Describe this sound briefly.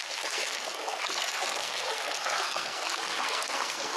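River water running and splashing around a kayak.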